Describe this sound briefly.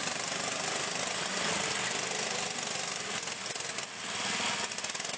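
Riding lawn mower engines running steadily as the mowers drive through a mud hole, their engine note shifting now and then.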